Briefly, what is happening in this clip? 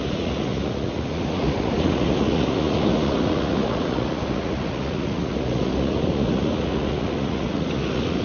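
Ocean surf breaking and washing up a sandy beach, a steady rushing that swells and eases with the waves.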